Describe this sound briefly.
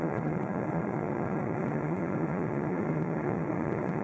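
Steady roar of a Boeing 777-300ER's GE90 engines and rushing air, heard from inside the passenger cabin during the approach.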